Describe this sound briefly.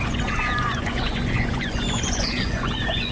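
A dense chorus of songbirds, many overlapping quick chirps, whistles and trills, over a steady rush of water.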